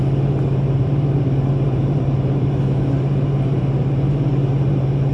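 A steady low-pitched hum that does not change.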